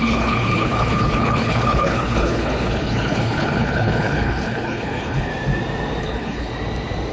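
A navy-blue Sotetsu electric train accelerating away from an underground platform. Its motor whine climbs steadily in pitch over the low rumble of the cars, then the sound fades as the last cars leave.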